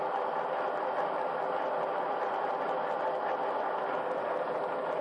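Pillar drill motor running steadily while its bit is fed down into a workpiece, a steady hum with no change in pitch; the bit is going blunt.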